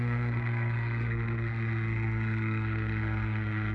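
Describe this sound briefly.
Two-stroke 50cc engine of an MBK Mach G racing scooter with a Metrakit kit at high revs, its pitch dipping for corners and climbing again.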